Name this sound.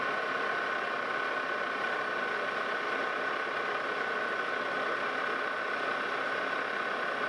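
metal lathe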